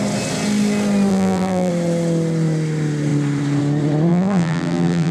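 Rally car engine passing at speed on a wet road, its note falling steadily over about three seconds, with a quick blip of revs about four seconds in before settling on a lower steady note. Hiss of tyres spraying water is strongest early on.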